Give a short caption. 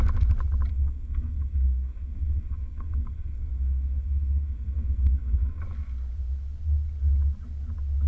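Toyota off-road vehicle's engine rumbling low and steady while crawling along a rutted mud trail, heard from the hood. Scattered knocks and rattles come from the body jolting over the ruts.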